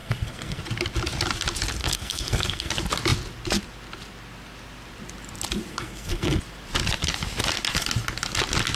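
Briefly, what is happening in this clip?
A foil-lined paper coffee bag crinkling and rustling as it is handled, in irregular bursts with short pauses.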